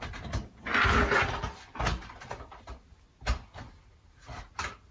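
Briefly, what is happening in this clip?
Sheet-metal side panel and casing of a Panasonic NB-G110P toaster oven being pried and pulled off: scattered light clicks and knocks of metal.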